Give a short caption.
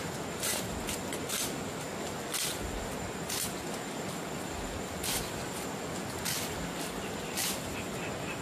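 Chopping with a blade.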